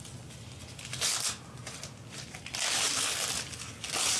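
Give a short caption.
Christmas wrapping paper being torn and crumpled by hand in a string of short rustling bursts.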